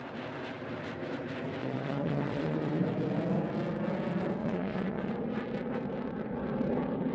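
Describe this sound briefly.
F-15 fighter jet's twin turbofan engines passing overhead on a flyby after coming in too high to land.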